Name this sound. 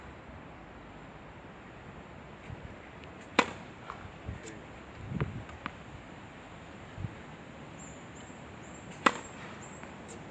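tennis racket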